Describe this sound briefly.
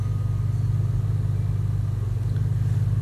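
A steady low hum with nothing else over it.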